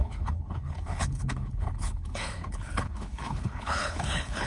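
Rustling and scattered small clicks of handling as face masks and disposable gloves are pulled off inside a car cabin, over a low steady rumble.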